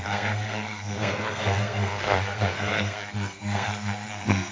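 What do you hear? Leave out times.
Align T-Rex 470 electric RC helicopter flying hard 3D manoeuvres. A steady low rotor hum sits under a motor and gear whine that wavers up and down as the blades load and unload, with short whooshes of blade noise throughout.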